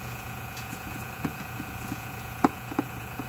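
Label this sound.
plastic figure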